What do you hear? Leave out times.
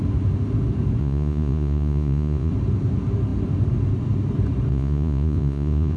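Steady low rumble of a jet airliner's cabin in flight: engine and airflow noise, unchanging throughout.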